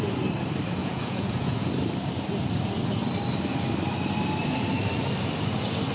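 Road traffic in a jam of motorcycles, cars and trucks: a steady rumble of engines that cuts off suddenly near the end.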